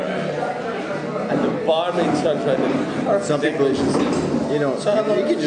Explaining the LS 5 to a friend in a pub in Prague
How many are the fragments that constitute a life in recordings? My friend, a painter, mainly concerned with visual memories, wants to know what the little furry thing in my hand is good for...